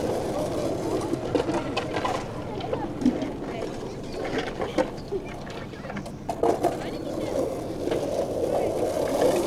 Hollihaka skatepark, Oulu, Finland - Kids skateboarding at the Hollihaka skatepark
Large amount of kids skating at a skatepark in Oulu on the first proper, warm summer weekend of 2020. Zoom H5 with default X/Y module.
Manner-Suomi, Suomi, 24 May 2020